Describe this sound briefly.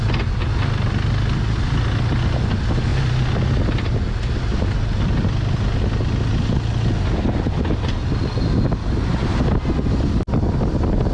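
BMW R1200GS flat-twin engine running at low city-traffic speeds, mixed with a heavy, steady low rumble of wind on the camera microphone.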